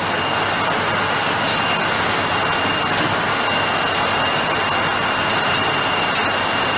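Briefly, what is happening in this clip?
Shrink-wrap packaging line with a flighted infeed conveyor running: a steady machinery hiss and hum with two thin high whines and a few faint ticks.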